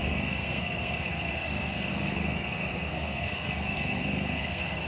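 Cat purring softly: a low, steady rumble that swells and eases every couple of seconds with its breaths, with a faint steady high whine behind it.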